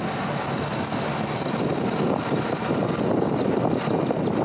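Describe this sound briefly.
Steady road and wind noise of a moving vehicle.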